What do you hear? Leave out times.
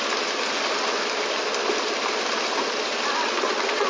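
Fishing boat underway at sea: a steady rush of engine and water, with sharp knocks and slaps scattered irregularly through it.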